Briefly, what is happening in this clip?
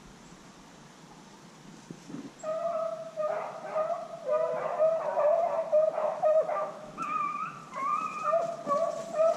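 A pack of rabbit hounds baying on a chase.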